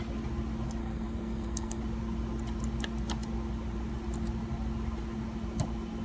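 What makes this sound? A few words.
touchscreen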